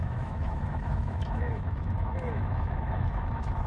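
Steady low rumble of a Mercedes-Benz car driving, heard from inside the cabin. Faint voices from a football broadcast on the radio sound during a gap in the commentary.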